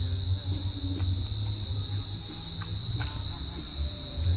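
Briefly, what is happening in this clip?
Crickets or similar night insects trilling in one steady, unbroken high-pitched note, over a low rumble, with a couple of faint clicks.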